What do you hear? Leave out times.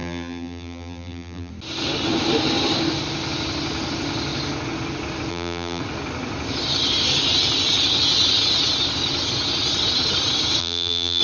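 Firefighter's hose spraying a jet of water into a burnt-out truck cab.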